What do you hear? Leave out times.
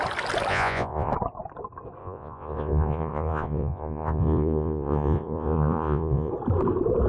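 Sea water sloshing and splashing right at a camera held at the surface beside a swimming dog.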